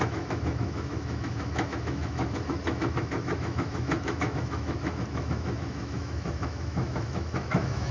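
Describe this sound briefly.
Kobelco crawler excavator's diesel engine running steadily under load while its crusher bucket breaks stone, with a dense, continuous clatter and crunch of rock being crushed and falling out.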